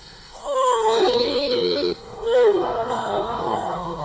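A man's wordless cries of disgust: a wavering then held wail that cuts off abruptly, followed by a long falling moan that fades away.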